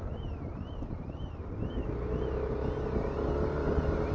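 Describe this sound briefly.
Yamaha XMAX 125 scooter's single-cylinder engine running under way, its pitch rising and falling in several pulls of the throttle.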